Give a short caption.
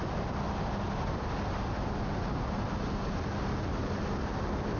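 Motorcycle cruising at a steady highway speed: a constant engine hum at even revs under a loud, steady rush of wind and road noise.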